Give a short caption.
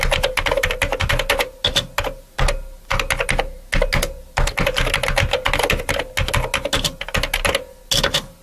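Computer keyboard typing: quick runs of keystroke clicks broken by short pauses, over a faint steady tone.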